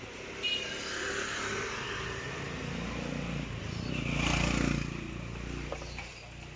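A motor vehicle passing close by on the street, its engine and road noise building to a peak about four seconds in, then fading.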